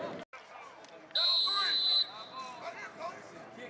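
Referee's whistle blown once, a steady shrill blast of just under a second starting about one and a half seconds in, over a murmur of voices and shouts from the sideline and stands.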